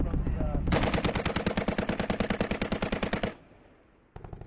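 Close automatic gunfire: a long burst of rapid, evenly spaced shots that stops abruptly about three and a half seconds in, followed by a few more shots near the end.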